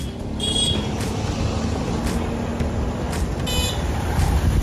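Town traffic noise: a steady low rumble of vehicles, with two short, high-pitched horn beeps, one under a second in and one near four seconds.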